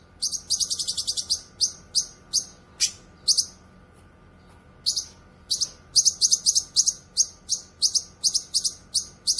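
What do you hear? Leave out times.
Cucak kinoy (blue-masked leafbird) singing vigorously: fast trains of short, very high chirps broken by brief pauses, over a faint steady hum.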